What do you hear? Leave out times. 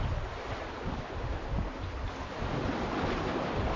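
Strong wind buffeting the microphone over the steady wash of waves breaking against a sea wall.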